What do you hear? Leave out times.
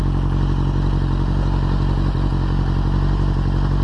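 Kawasaki Ninja sport bike's engine idling steadily while stopped at the curb.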